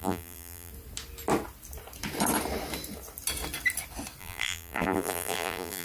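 A metal scoop clinking and scraping against a small glass jar of dip powder as the powder is stirred: a few separate sharp knocks with short scrapes between them.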